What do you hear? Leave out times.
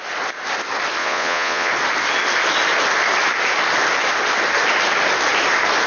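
Wedding congregation applauding the couple just pronounced husband and wife.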